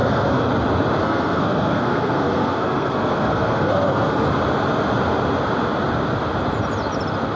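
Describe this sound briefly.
Steady wash of small waves breaking on the sandy shore, mixed with wind on the phone's microphone.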